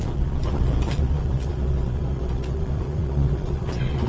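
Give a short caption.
Scania K360 bus's five-cylinder diesel engine running steadily at road speed, heard from inside the cabin as a low drone.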